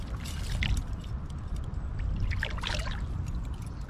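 Water splashing and trickling in two short irregular spells, about half a second in and around three seconds in, over a steady low rumble.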